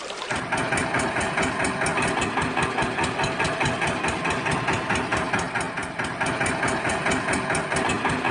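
Engine idling with a fast, even chugging beat, starting about half a second in, most likely an engine sound laid over toy-vehicle footage.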